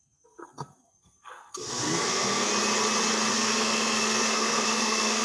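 Countertop blender switched on about one and a half seconds in, its motor whining up to speed and then running steadily as it purées chopped vegetables and a raw egg. It is preceded by a few light knocks of handling.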